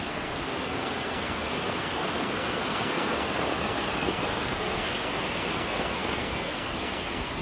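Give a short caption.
Mountain stream rushing over rocks.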